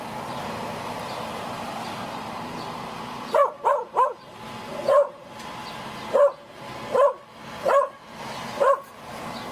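A small dog barking about eight times in short, sharp barks, starting about three and a half seconds in, over the steady running hum of a flatbed tow truck's engine.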